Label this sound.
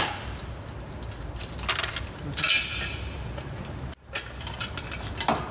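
chain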